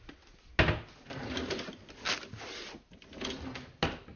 Quickly going through wooden kitchen cabinets